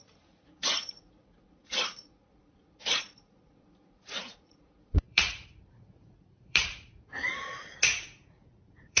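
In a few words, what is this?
cat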